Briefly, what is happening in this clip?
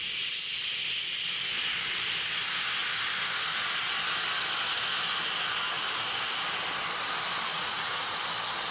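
Cessna Caravan's turboprop engine running steadily as the plane taxis, a steady turbine whine over a rushing hiss.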